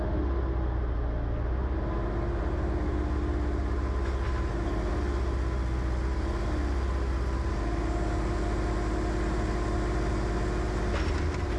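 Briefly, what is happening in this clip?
Kubota KX161 mini excavator's diesel engine running steadily under hydraulic load, heard from inside the cab as the bucket is worked to its limit. The engine holds its speed without dropping, though it is a machine diagnosed with low power at the main pump.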